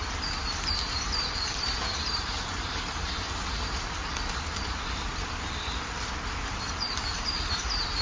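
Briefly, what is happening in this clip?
Steady low hum and hiss.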